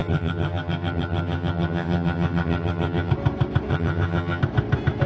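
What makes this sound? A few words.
hydraulic breaker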